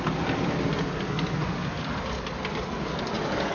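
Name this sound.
model train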